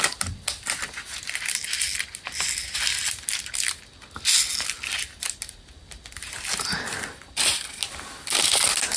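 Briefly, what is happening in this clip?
Small plastic bags of diamond-painting drills crinkling and rustling as they are handled and opened, with scattered light clicks and rattles of the tiny resin drills going into sorting trays.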